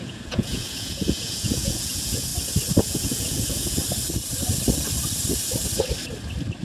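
Grinding wheel grinding the helical lobes of a screw-compressor rotor under a coolant spray: a steady high hiss that starts about half a second in and stops about five and a half seconds in, over scattered light knocks.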